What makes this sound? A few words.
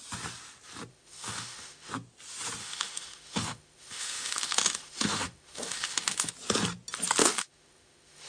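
slime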